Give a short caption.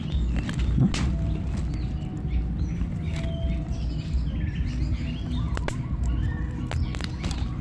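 Birds chirping faintly and steadily in the background, with a few sharp clicks.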